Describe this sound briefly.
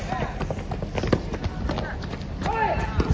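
Footsteps walking on a paved path, with voices calling out in short shouts and a few sharp knocks.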